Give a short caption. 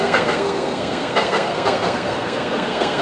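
JR East E233-7000 series commuter electric train running at speed, its wheels clacking over rail joints.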